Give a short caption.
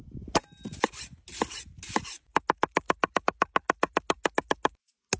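A wooden pestle grinding in a wooden mortar.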